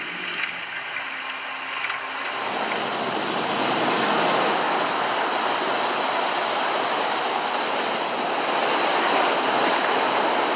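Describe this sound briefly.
Seawater rushing and churning through a sinking ship's interior as it floods.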